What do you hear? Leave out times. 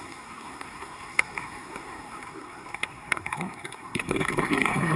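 Scuba diver breathing through a regulator underwater.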